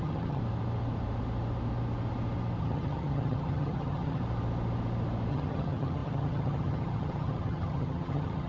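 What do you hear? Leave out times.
Cessna 150's Continental O-200 four-cylinder engine and propeller droning steadily, heard inside the cabin on approach to land.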